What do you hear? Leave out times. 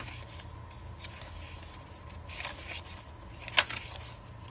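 Pages of a handmade journal being turned by hand: soft rustling and brushing of tea-stained paper and wallpaper pages.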